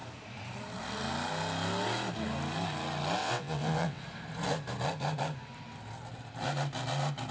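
Monster truck engine revving up and down as the truck drives and turns on dirt, its pitch rising and falling repeatedly.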